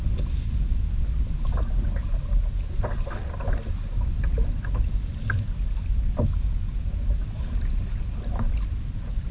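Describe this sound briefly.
Small choppy waves lapping against the plastic hull of a Wilderness Systems Tarpon 120 sit-on-top kayak, with irregular light splashes and ticks over a steady low rumble.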